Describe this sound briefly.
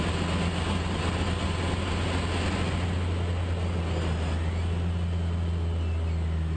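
Cessna A152 Aerobat's four-cylinder Lycoming O-235 engine and propeller heard from inside the cabin in flight, a loud steady drone.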